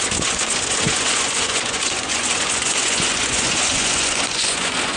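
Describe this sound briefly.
Steady rain falling on the street and surroundings, a constant hiss.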